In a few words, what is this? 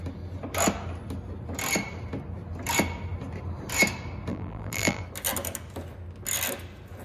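ratchet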